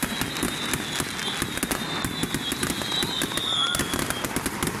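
A dense barrage of daytime fireworks and firecrackers going off, many sharp bangs every second. A high steady whistle runs through it and fades out near the end.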